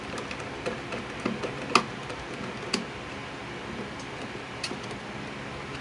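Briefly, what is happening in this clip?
Screwdriver turning a terminal screw on a 120-volt electrical receptacle: scattered small metal clicks and ticks.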